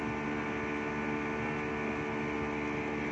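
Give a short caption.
Yamaha 200 hp outboard motor running at a steady high speed, its pitch holding constant, with the rush of water from the wake behind it.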